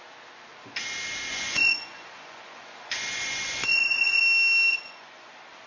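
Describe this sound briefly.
Kilews SKD-BE brushless electric screwdriver running in four short bursts as screws are driven.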